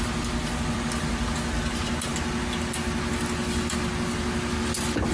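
Steel T-handle hex key working loose the compressor head bolts of a CPS TRS21 refrigerant recovery machine: a few sharp metal clicks spread through, two close together near the end, over a steady low hum.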